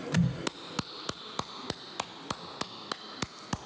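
A single person clapping alone in a quiet hall: twelve slow, even claps at about three a second, the first with a low thump. No one else joins the applause.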